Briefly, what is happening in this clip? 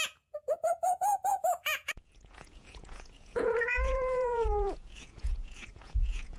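A series of different animal calls.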